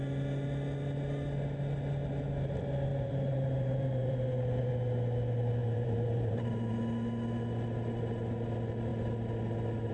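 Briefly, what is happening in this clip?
Kawasaki Z1000SX's inline-four engine under way, running steadily at moderate revs.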